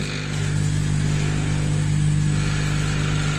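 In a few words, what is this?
processing machinery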